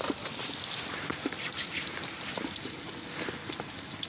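Thick ribeye steak and onions sizzling in a pan on a wood-burning stove: a steady crackling hiss, with one sharp click about a second in.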